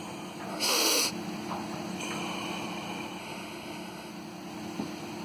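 A single sharp sneeze about a second in, over a steady low hum, with two faint knocks near the end.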